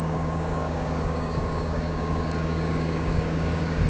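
An engine running steadily at an even speed, a low hum, with faint high chirps over it.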